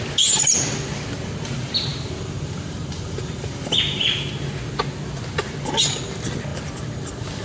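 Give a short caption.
Scattered short, high-pitched animal chirps.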